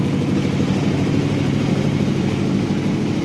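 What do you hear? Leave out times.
Light truck's engine idling steadily close by.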